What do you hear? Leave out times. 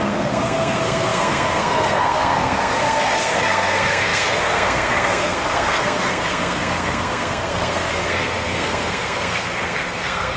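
Intercity coaches passing at highway speed on a wet road.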